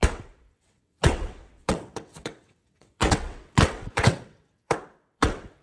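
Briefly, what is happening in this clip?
A cardboard box full of small red bijli firecrackers going off together.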